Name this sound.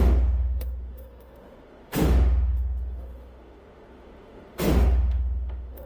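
rifle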